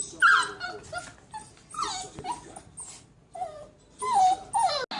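A puppy whimpering in a string of short, high whines that slide up and down in pitch.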